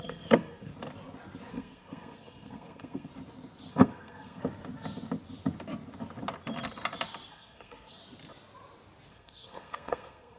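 Phillips screwdriver and hands working at the plastic trim around a Range Rover Evoque's interior door handle: scattered clicks and light knocks, the sharpest about half a second in and another about three and a half seconds in.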